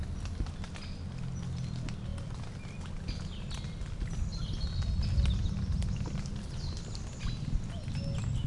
Millemont, France - Storm in forest, thousand of baby frogs around us
Recording around a lake during a storm. We observed during the recording thousand of baby frog around us.
made by Martiño y Madeleine
28 mai 2018 14h34
recorded with PCM D-100